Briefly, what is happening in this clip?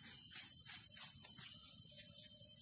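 Steady high-pitched drone of night insects, with scattered sharp crackles from a wood fire.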